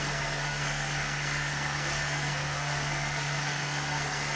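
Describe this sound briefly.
Tammermatic T700 Turbo automatic car wash running its double-pass side high-pressure wash: a steady hum of the high-pressure pump under the even hiss of water jets.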